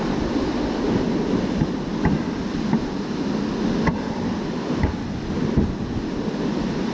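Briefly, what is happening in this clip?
A plastic ice-fishing sled dragged over snow-covered ice: a loud, steady scraping hiss with scattered knocks from the gear rattling inside.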